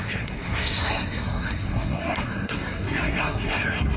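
Indistinct chatter of several people talking at once outdoors, over a steady low rumble.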